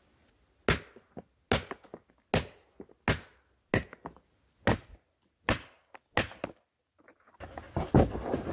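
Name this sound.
wood and knife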